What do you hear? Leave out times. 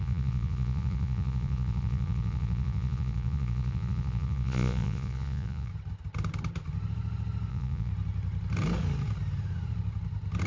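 2022 Triumph Bobber's 1200 cc parallel-twin engine through its stock exhaust.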